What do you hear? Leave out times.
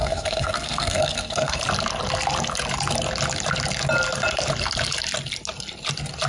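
Boiling water poured in a thin, steady trickle from a glass measuring jug into a glass bowl of gelatin powder as a wire whisk stirs it, with a few light clicks of the whisk against the glass.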